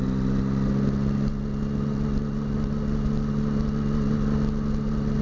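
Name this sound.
motorcycle engine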